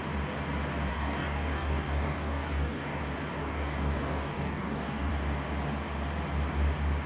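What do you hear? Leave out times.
Inside a Class 142 Pacer diesel railbus under way: the underfloor diesel engine drones steadily under the rumble of the running gear.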